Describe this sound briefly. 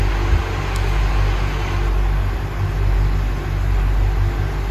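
A mother cat purring while nursing her newborn kittens: a continuous low rumble that swells and eases with her breathing.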